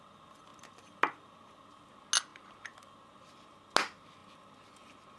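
Metal case back of a pocket watch being closed and pressed shut by hand, snapping with three sharp clicks and a fainter one; the last click, about three and a half seconds in, comes as the thumbs press the back home.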